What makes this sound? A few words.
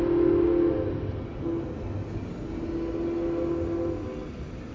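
train whistle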